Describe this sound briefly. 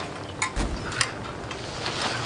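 Scattered light metallic clinks and clicks, with rustling, from soldiers' kit and rifles being handled as they move on the forest floor.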